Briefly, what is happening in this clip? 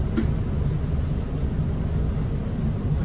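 Steady low rumble of a TriMet MAX light rail train running along the track, heard from inside the car.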